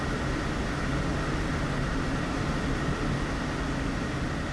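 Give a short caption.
A steady mechanical whirring with a faint hum running under it.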